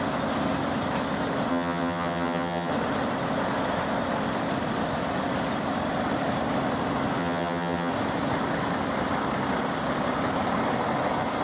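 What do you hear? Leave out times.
Caterpillar D5 diesel crawler tractor's engine running steadily as it tows a Holt combine harvester at walking pace.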